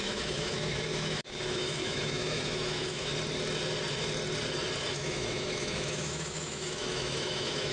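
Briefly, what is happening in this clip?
Deuron electric hand mixer running at a steady speed, its twin wire beaters whisking eggs and sugar in a glass bowl until the batter doubles in volume.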